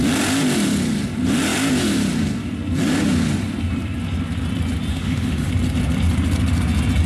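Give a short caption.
Lifted mud-racing truck's engine rumbling, with its revs rising and falling several times.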